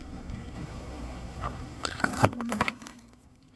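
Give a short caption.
A car tyre rolling slowly over small objects and crushing them, with sharp cracks and crunches in several separate runs. The first run is hard-candy lollipops and their styrofoam block breaking.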